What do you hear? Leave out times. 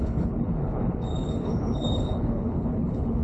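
Volvo B11R coach running on the road, heard from the front of the cabin: a steady low rumble of its six-cylinder diesel engine and the tyres.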